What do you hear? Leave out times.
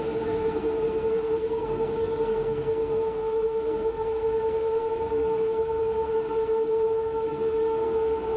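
Taichung MRT Green Line train running at a steady speed: a constant, unchanging motor and gear whine over the rumble of the wheels on the track.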